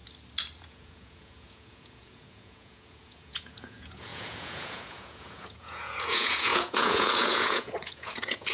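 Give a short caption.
Close-miked eating of instant ramen noodles.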